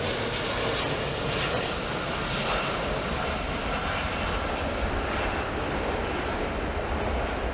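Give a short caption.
Boeing 747-2G4B (VC-25A) on landing approach, its four General Electric CF6 turbofans running with a steady low rumble under a high whine.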